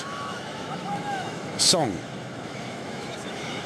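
Steady crowd noise from a large football stadium crowd during a match. A commentator's voice cuts in briefly just before the midpoint.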